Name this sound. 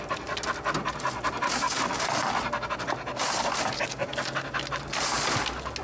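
dog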